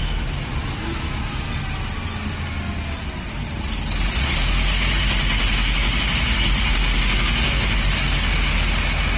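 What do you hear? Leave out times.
Scania N230UB bus's five-cylinder diesel engine running, heard from inside the passenger saloon as a steady low rumble.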